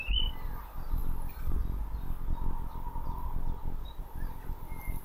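Scattered short bird chirps, a couple near the start and a few faint ones later, over steady low outdoor background noise.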